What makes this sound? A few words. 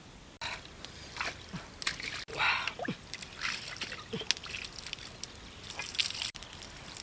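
raw chicken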